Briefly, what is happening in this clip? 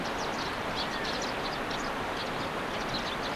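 Steady rushing outdoor noise with many small birds chirping over it in short high notes.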